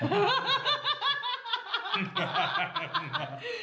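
A man and a woman laughing together: a long run of short, quick laughs.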